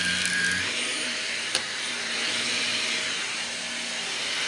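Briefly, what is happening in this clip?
Cordless stick vacuum running as its floor head is pushed over a rug, a steady rushing noise.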